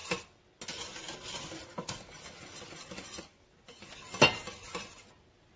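A wire whisk stirring thickening pastry cream in a stainless steel pot, its wires scraping and clinking against the pot's base and sides, with a louder clink near the end.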